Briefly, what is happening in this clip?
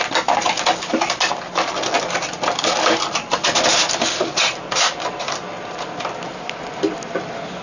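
Corrugated cardboard panels of a flat-pack cardboard chair being folded and slotted together.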